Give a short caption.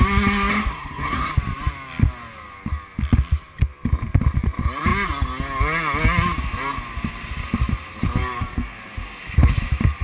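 Dirt bike engine heard from on board, revving up and down again and again as the rider works around the motocross track. Heavy wind buffeting on the microphone runs under it.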